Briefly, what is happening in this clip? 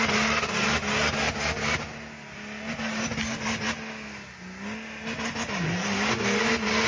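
Off-road 4x4 truck's engine held at high revs under full throttle.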